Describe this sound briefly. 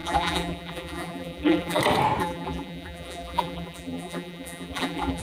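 Canaries moving about in a wire cage.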